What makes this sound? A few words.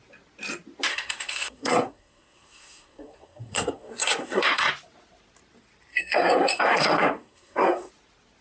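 metal parts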